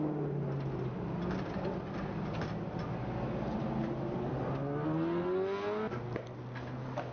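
Street traffic: a motor vehicle's engine running, rising steadily in pitch as it accelerates from about four and a half to six seconds in, with a few scattered clicks.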